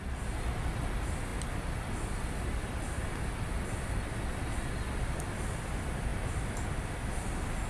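A steady, loud rushing noise with a deep rumble and a few faint high clicks, cutting in suddenly at the start.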